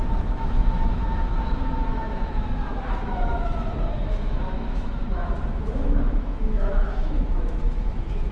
Bösebrücke, Bornholmer Str., Berlin, Deutschland - Bösebrücke Under
A sunny November afternoon.
The large space under the bridge swings in deep blows from the traffic above.
People, dogs, and the sounds of Bornholmerstrasse station fill the place.
If you know the place, you can feel the current lockdown in the way humans use it.